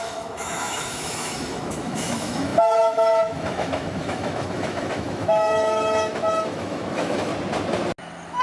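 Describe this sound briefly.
Indian Railways locomotive horns sounding as trains pass.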